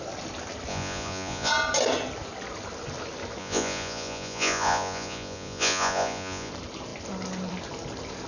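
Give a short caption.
A metal spatula scrapes and clinks against a wok while food is stirred.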